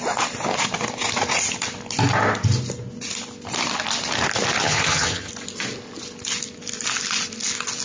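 A plastic postal mailer crinkling as it is cut open with scissors and handled, with many small crackles. Near the end the bubble-wrapped packet from inside rustles in the hands.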